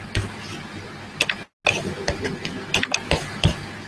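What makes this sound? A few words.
computer mouse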